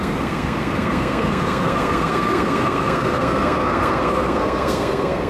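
Train running on the Airport Railroad track behind the platform screen doors: a steady rumble with a whine that swells through the middle and eases near the end.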